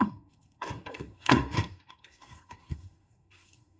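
Plastic coolant expansion tank being pushed and seated into its mounts by hand: a few separate knocks and clicks of plastic against plastic, the loudest about one and a half seconds in.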